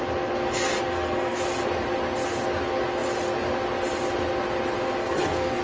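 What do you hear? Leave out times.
Citizen Cincom L12 Swiss-type CNC lathe running while turning a brass part: a steady whine on several pitches.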